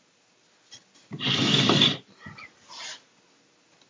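A short, breathy, snort-like sound from a person's nose and throat, about a second long, a little over a second in, followed by two fainter breaths.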